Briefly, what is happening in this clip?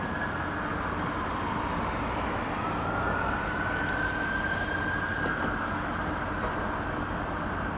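MBTA commuter train hauled by a diesel locomotive.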